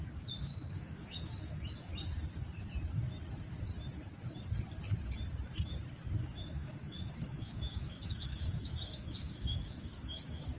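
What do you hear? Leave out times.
Steady, high-pitched drone of insects.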